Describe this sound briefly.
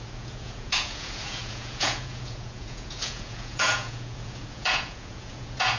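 Sharp knocks and clicks in irregular clusters of two to five, from a kitchen knife striking a training dummy in quick slash-and-stab combinations. A steady low hum runs underneath.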